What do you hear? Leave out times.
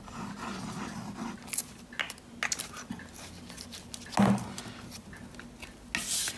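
Handling of cardstock and a liquid glue bottle.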